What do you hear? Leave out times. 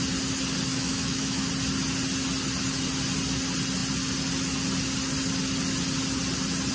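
Atlas Copco ZA 6 oil-free air compressor running steadily under load: a constant hum with one strong steady tone over an even hiss.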